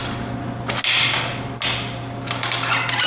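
Metal clacks and clicks of a RadExpand 5 folding e-bike's frame hinge and folding latch being swung together and locked shut. The loudest knock comes about half a second in, another about one and a half seconds in, and a quick run of small clicks near the end.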